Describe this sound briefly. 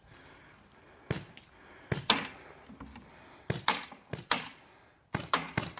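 Paintball markers firing: a dozen or so sharp pops, spaced irregularly as single shots and quick pairs.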